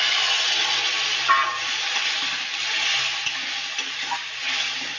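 Water sizzling in a hot kadhai of fried masala, paneer and potato as it is stirred with a metal spatula, the sizzle gradually dying down, with a few light clicks of the spatula against the pan.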